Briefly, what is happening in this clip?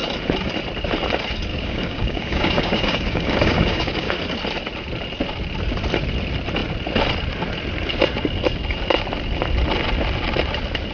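Mountain bike riding down a dirt and stony trail: tyres crunching over gravel and roots, with frequent sharp clicks and rattles from the bike over bumps.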